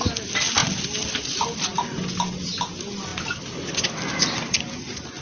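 Pen ambience of a herd of goats moving about on dirt and dry fodder: scattered shuffles and knocks, with short bird-like chirps and faint voices in the background.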